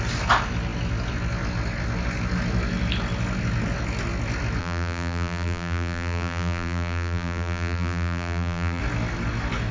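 Marker pen writing on a whiteboard over a steady low background hum, with one sharp click about half a second in.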